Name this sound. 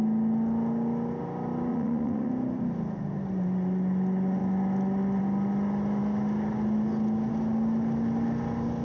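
car engine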